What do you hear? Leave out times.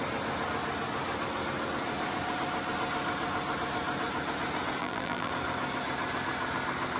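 Yanmar marine auxiliary diesel generator engine running steadily at constant speed in a ship's engine room, a loud, even mechanical drone.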